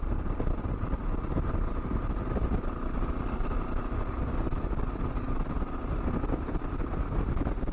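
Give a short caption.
A 2022 Kawasaki KLR 650's single-cylinder engine running steadily at cruising speed through a Lexx slip-on exhaust, heard from on the moving bike.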